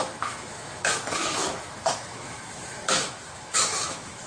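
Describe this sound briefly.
A string of light clicks and knocks from kitchen utensils and dishes being handled.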